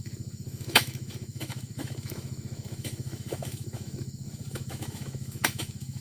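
Small truck's engine idling steadily with a fast, even pulse. Two sharp thuds, about half a second in and near the end, as oil palm fruit bunches are heaved up onto its loaded bed.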